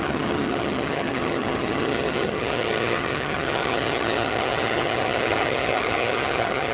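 Boeing 737-800's CFM56-7B turbofan engines running steadily at taxi power as the airliner taxis onto the runway: a loud, even jet engine noise with a faint steady whine.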